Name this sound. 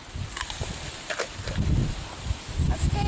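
voice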